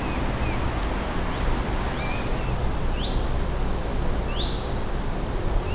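A bird calling repeatedly, a short rising note every second or so, over a steady low background rumble.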